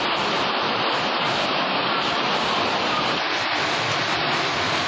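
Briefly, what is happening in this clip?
Rain falling steadily, a dense even hiss.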